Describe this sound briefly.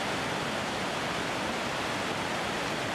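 Merced River whitewater rapids rushing.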